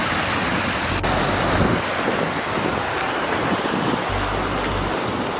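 A fast mountain stream rushing over rocks, a steady noise of running water, with wind buffeting the microphone in low rumbles about a second in and again near the end.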